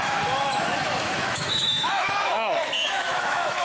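Indoor volleyball rally in a big gym hall: many voices of players and spectators shouting and cheering, rising to a peak near the middle, with the thuds of the ball and short high squeaks, all echoing in the hall.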